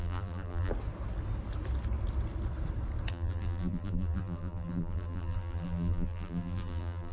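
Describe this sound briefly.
Puppies chewing and crunching food scraps off a concrete floor, scattered small clicks and snaps, over a steady low rumble.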